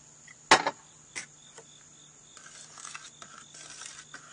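A metal spoon stirring thick barbecue sauce in a metal mixing bowl, scraping and clicking against the bowl from about halfway through. A sharp knock comes just under a second in, with a smaller one a moment later.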